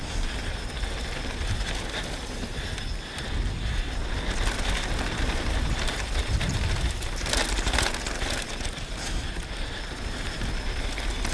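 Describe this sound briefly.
Downhill mountain bike running fast down a dirt flow trail: wind buffeting the GoPro's microphone over the rolling tyre noise, with occasional knocks as the bike hits bumps.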